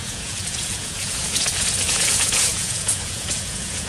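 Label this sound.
leaves rustling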